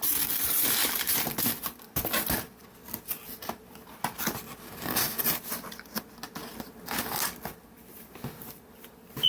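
Packaging being handled: crinkling and rustling of plastic, foam and cardboard around an incense waterfall burner as it is put back into its box. The handling is busiest in the first couple of seconds, with a sharp knock about two and a half seconds in, then only scattered faint rustles.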